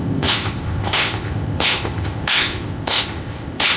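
Footsteps scuffing on a floor at walking pace, about one step every two-thirds of a second, over a faint steady low hum.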